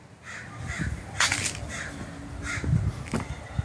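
A bird calling, a string of short harsh calls about every half second, the loudest about one and a half seconds in.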